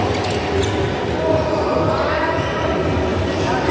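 Badminton rackets striking a shuttlecock: a few sharp clicks close together in the first second, ringing in a large hall, with people's voices later on.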